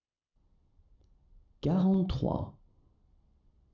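A single voice saying one French number word, 'quarante-trois', about two seconds in. The rest is near silence.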